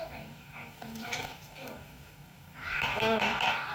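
Children's voices in the background, faint at first and louder near the end, where about four sharp clicks or taps come in quick succession.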